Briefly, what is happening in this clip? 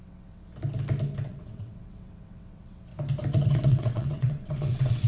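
Computer keyboard typing in bursts.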